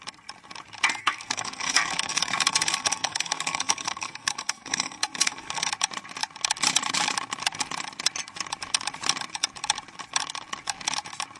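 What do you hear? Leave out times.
Mountain bike rolling along a paved street, with rattling and knocking from the bike and a rush of tyre and wind noise.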